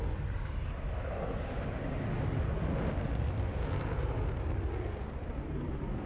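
Jet aircraft engines running on the airfield: a loud, deep, steady roar that swells a little about two and a half seconds in.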